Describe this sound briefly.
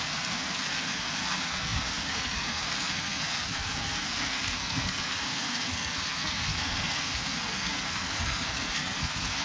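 Shallow creek water running steadily, with a few low thumps.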